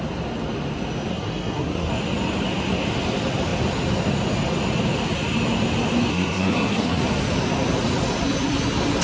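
Hokuriku Shinkansen W7 series bullet train pulling out of the station alongside the platform, gathering speed. Its electric motors give a low whine that steps up in pitch as it accelerates, over a rushing noise that grows steadily louder.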